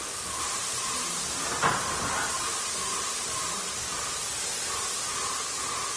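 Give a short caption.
Paint spray gun hissing steadily as it sprays paint onto a wooden wall, with a faint pulsing tone underneath.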